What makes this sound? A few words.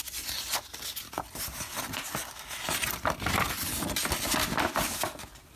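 paper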